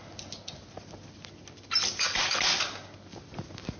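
Brief burst of handling noise, clicks and rustling with a few sharp knocks, about two seconds in, over quiet kitchen room tone.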